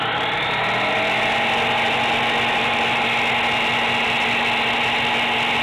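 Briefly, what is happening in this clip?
Ninja countertop blender's motor spinning up and running steadily on speed 2, its blades churning frozen banana chunks into banana ice cream.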